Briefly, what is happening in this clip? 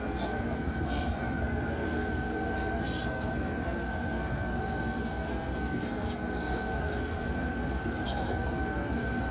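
Electric freight locomotive running at a steady speed, heard from inside the driver's cab: continuous running noise with a constant high whine that holds one pitch, and scattered short high clicks and squeaks from the wheels and track.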